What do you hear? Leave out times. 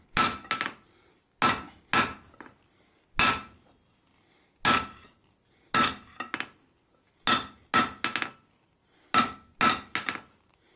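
Hand hammer blows on a red-hot square steel bar against an anvil, drawing out a fire poker shaft.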